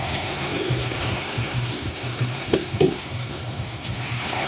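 Spoonfuls of idli-batter bonda mix deep-frying in hot oil in an aluminium kadai: a steady sizzle that starts suddenly as the batter hits the oil. Two light knocks come a little before three seconds in.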